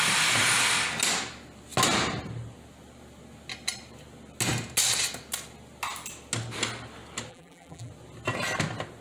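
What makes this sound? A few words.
metal parts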